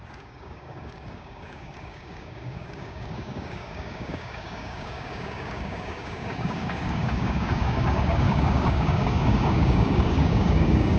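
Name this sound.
steam train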